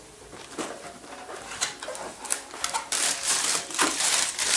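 Cardboard box flaps and a plastic bag being handled as a wrapped lamp holder is taken out: scattered rustles and clicks at first, then dense crinkling of the plastic from about three seconds in.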